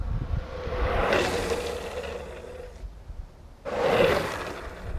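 Premier urethane longboard wheels sliding sideways across asphalt, twice: a rasping hiss that swells about a second in and fades out, then a second slide that starts abruptly nearly four seconds in, the loudest, and dies away. Wind rumbles on the microphone between them.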